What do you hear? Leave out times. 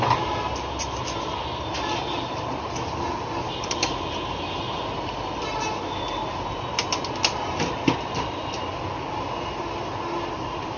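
Scattered sharp clicks and knocks of plastic and metal parts of a disassembled laser printer being handled, over a steady background hum.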